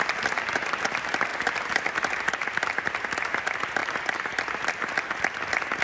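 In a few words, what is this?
applause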